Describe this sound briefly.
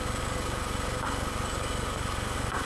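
Steady electrical hiss and hum of a low-quality webcam microphone.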